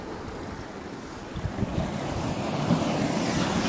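Sea surf washing against the boulders of a rocky breakwater, with wind buffeting the microphone; the sound swells a little in the second half.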